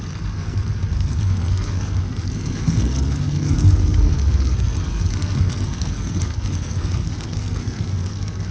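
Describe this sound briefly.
Heavy rain on a moving car, under a steady low rumble of road noise.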